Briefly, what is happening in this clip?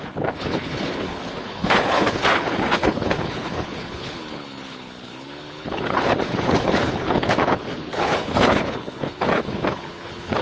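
Motorbike engine running under heavy wind buffeting on the microphone as the bike is ridden.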